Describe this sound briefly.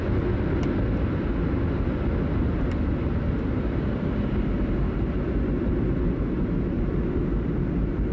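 A moving car's engine and road noise heard from inside the cabin: a steady low rumble.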